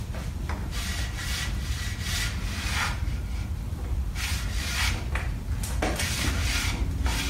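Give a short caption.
Cast-iron head of an old Leblond drill press scraping along its column as it is worked off in repeated pushes.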